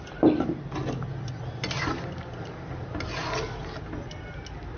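A metal spatula stirring vegetable dal in an aluminium pan and scraping against the pan, with a sharp knock against the pan about half a second in and further scrapes around the middle.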